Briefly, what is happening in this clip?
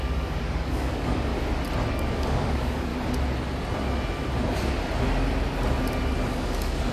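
Steady low rumble of road traffic and construction machinery, with a few faint tones coming and going.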